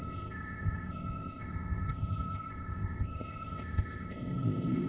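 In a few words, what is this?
ambulance siren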